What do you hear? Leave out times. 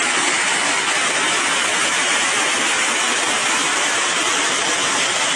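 Heavy rain pouring steadily on corrugated metal roofs and trees, a dense even hiss.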